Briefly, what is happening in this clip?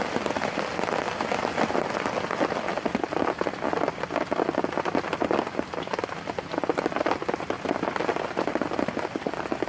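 Steady rain falling, with a dense scatter of sharp individual drop impacts over an even hiss.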